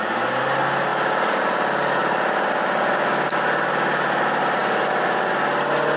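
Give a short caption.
Truck engine heard from inside the cab while driving on a sandy dirt road, its pitch rising and falling as the revs change, with scattered clicks and rattles.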